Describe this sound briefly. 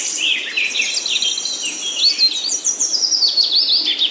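Birdsong.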